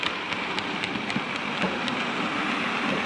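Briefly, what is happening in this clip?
Model railway train, a green multiple unit, running past on the layout track: a steady rolling hum with light, irregular clicking from the wheels on the rails.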